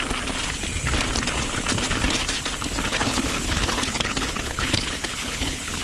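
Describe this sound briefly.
Mountain bike riding down a gravel and rock downhill trail: tyres crunching over stones and the bike clattering and rattling over bumps, with wind rumbling on the camera microphone.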